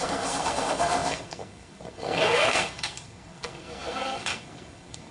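Axial RR10 Bomber 1/10 RC rock racer's electric motor and geared drivetrain whirring in three short bursts as it is driven over a step, the loudest in the middle with its pitch rising then falling as the motor revs up and back down.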